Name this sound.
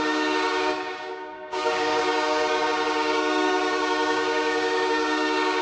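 goal horn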